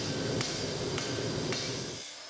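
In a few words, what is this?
hammer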